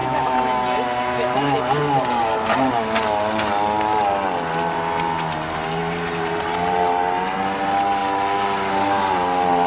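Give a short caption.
The 22.5cc Zenoah two-stroke petrol engine of a radio-controlled model racing boat running hard with a steady, high engine drone.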